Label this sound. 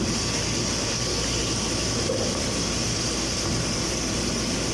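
frying food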